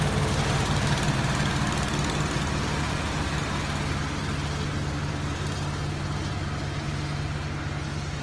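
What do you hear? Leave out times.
Engine of a small rail-mounted track maintenance machine towing hopper carts, running steadily as it passes and moving away along the track, its sound slowly fading.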